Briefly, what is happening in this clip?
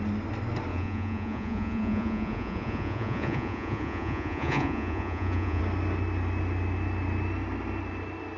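Wheeled hydraulic excavator's diesel engine running, with a steady mechanical whine.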